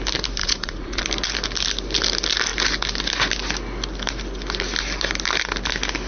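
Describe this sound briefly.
Foil booster pack wrapper crinkling and crackling in the hands as it is worked open, a rapid, continuous run of small crackles.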